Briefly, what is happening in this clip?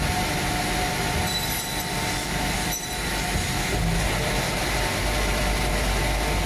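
CNC double-end cutting saw running.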